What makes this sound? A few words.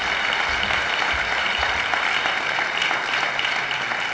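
applause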